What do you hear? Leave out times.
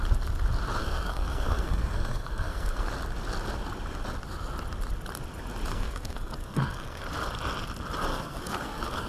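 Plastic carrier bag crinkling and rustling as it is handled and small live-bait fish are shaken into it from a net, with small irregular clicks and crackles.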